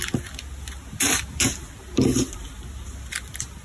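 Small plastic zip-lock bags of diamond painting drills being slid and shuffled by hand: a handful of faint, short crinkles and taps, the loudest just after two seconds in.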